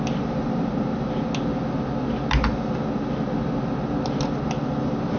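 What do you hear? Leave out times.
Scattered single clicks of a computer keyboard and mouse used to work in 3D software, about ten in all and irregularly spaced.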